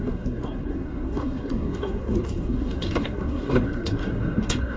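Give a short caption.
Light metal clicks and taps as the burner assembly's gas tube fittings are handled at the bottom of a gas water heater.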